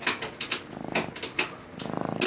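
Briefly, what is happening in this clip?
Long-haired tabby cat purring close up, the purr swelling and fading in repeated cycles.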